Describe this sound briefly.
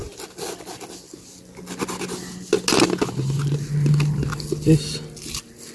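Serrated kitchen knife cutting through a long red pepper on a plastic tray, with crunching of the flesh.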